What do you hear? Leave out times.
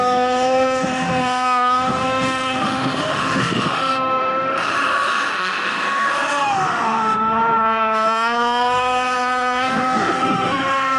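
Gasoline RC racing boat's small two-stroke engine running at high revs, a steady high-pitched drone whose pitch dips and climbs again several times as the throttle is eased and opened through turns.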